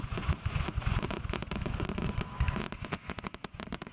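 Fireworks display: aerial shells bursting in a rapid run of booms and crackling reports, the bangs coming faster and closer together in the second half.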